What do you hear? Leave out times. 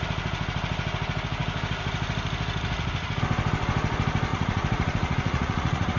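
Woodland Mills portable band sawmill's small gasoline engine running steadily.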